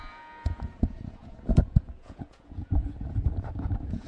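Gymnasium background noise during a timeout: scattered thumps and knocks over a low rumble, the loudest knock a little under two seconds in. A steady tone fades out in the first second.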